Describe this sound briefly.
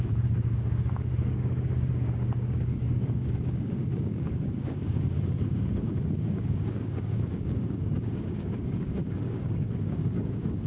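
A vehicle driving on a gravel road: a steady engine drone under a rumble of tyres on gravel and wind on the microphone.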